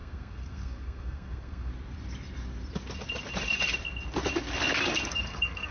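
Gravel bike being ridden down a flight of stairs: a run of rattling knocks and clatter starts about halfway through and is loudest about four and a half seconds in, with a high ringing tone alongside. A steady low rumble runs underneath.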